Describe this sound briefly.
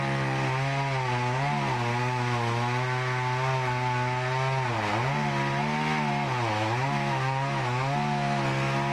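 Two-stroke chainsaw running at high revs while cutting larch wood.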